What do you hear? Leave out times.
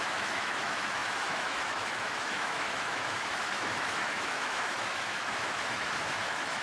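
Hail and heavy rain falling together in a dense, steady patter, without letup.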